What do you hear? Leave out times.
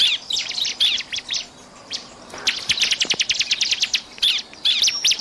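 Bar-winged prinias (ciblek) calling loudly: dense, high-pitched chattering and chips, broken several times by fast rattling trills. This is the agitated 'ribut' call used as a lure to draw wild ciblek in.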